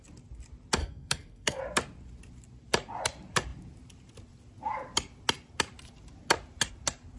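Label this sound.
knife chopping wood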